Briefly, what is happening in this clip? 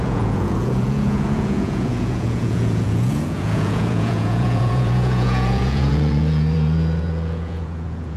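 Car engines accelerating away, the engine note rising and dropping with gear changes.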